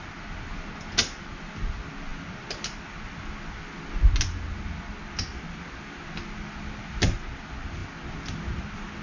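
Casino chips clicking against each other as they are picked up, stacked and set out in rows on a felt craps layout: a handful of scattered clicks, with a soft thump about three and a half seconds in.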